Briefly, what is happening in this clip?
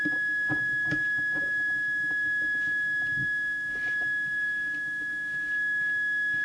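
Harvard 020 CB walkie-talkie's built-in call-tone oscillator sounding a steady, high, whistle-like tone with fainter overtones. It is keyed by holding transmit and battery-test together to modulate the transmitter while its deviation is set.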